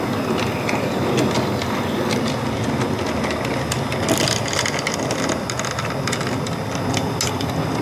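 Large-scale garden model train rolling along its track, heard from aboard a loaded coal hopper car: a steady rolling rumble with scattered clicks, the sharpest about seven seconds in.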